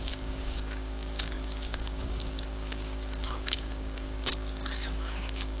Sound effects > Animals
Created by Audacity. Enjoy!